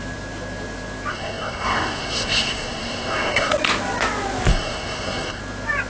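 Two wavering, meow-like cat calls, the second ending in a loud sharp click about four seconds in, followed by a couple of lighter clicks of felt-tip marker caps as the markers are swapped.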